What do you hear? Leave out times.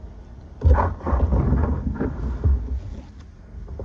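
Kayak paddle strokes and water splashing, in two spells of several strokes.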